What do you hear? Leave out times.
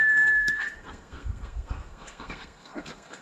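Loose sled dogs moving about, with light scattered clicks and rustles.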